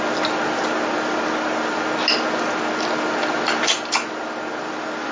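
Drinking straight from a cardboard carton of coconut milk: a few small sharp clicks and smacks of lips and carton, one about one and a half seconds in and three close together around three and a half seconds in, over a steady room hum.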